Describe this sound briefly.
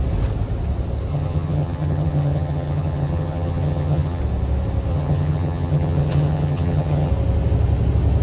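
Semi-truck engine and road noise while driving.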